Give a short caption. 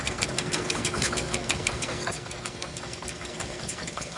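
Antique stationary gas engines running.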